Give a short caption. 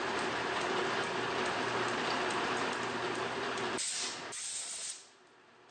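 Hamilton metal lathe running under power, its gearing giving a steady whine with several held tones while the tool turns down steel bar stock.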